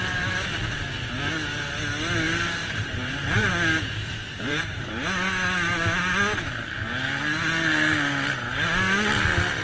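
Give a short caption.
Motocross dirt bike engine ridden hard, heard from a camera mounted on the bike: the revs climb and drop again and again through the gears.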